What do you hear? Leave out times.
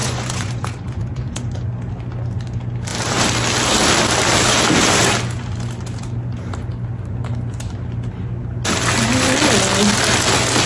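A large plastic mailer bag crinkling and rustling as it is handled, in three bursts with quieter gaps between.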